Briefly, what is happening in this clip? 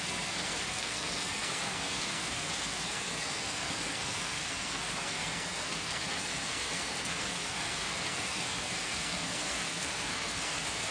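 Steady rain falling through conifer forest: an even, unbroken hiss with scattered ticks of single drops.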